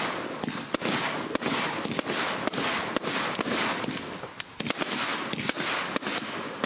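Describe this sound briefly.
Consumer New Year's fireworks going off in a continuous rapid barrage.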